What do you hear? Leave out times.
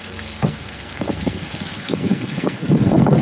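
Rain falling on a wet surface.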